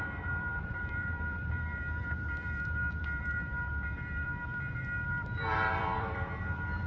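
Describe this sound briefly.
Diesel freight locomotive's multi-chime air horn sounding a series of blasts over the low rumble of the train.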